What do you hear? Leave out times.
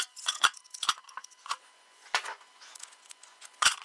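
Metal hand-drill parts (cast gears, frame and small pieces) clanking and clinking as they are handled and set into a galvanized steel bucket.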